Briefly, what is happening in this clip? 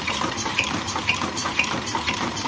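Four-corner-box automatic folder gluer running, with a fast, even clacking over a steady hum.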